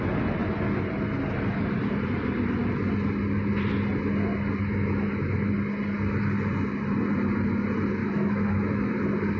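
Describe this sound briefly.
Soap production line machinery running.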